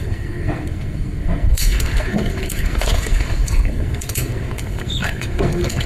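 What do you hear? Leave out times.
Light, irregular splashes and drips of water as a fishing net holding caught fish is lifted and worked by hand in shallow water.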